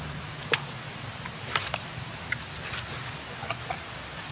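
Pieces of raw fish steak being set down on a bare stone, each making a short wet tap or click, about five of them spread through the few seconds, over a steady low rumble.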